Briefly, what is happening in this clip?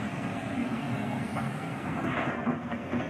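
Tata Hitachi ZAXIS 220 excavator working in broken rock.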